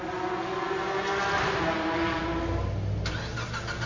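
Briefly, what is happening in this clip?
Mitsubishi Lancer Evolution race car's turbocharged 4G63 four-cylinder running in the pits.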